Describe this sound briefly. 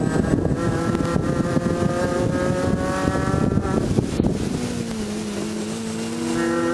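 Supercharged 1.6-litre four-cylinder engine of a 2006 Mini Cooper S John Cooper Works, heard from inside the race-car cabin. It is held at high revs under full acceleration, its note climbing steadily toward about 7000 rpm.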